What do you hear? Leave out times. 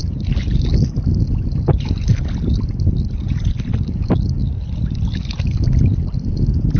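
Seawater sloshing and splashing over a steady low rumble.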